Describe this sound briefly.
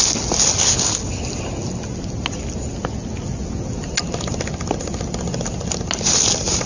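Metal spoon stirring split pea soup in a steel canteen cup.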